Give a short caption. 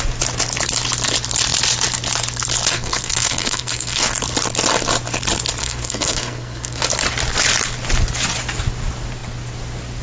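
Plastic trading-card pack wrapper crinkling as it is pulled open and the cards are slid out.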